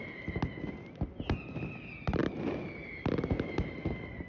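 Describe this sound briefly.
Fireworks display.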